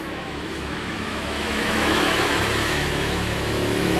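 A motor vehicle engine running steadily, its rumble growing gradually louder.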